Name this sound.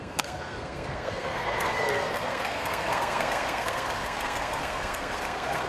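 baseball bat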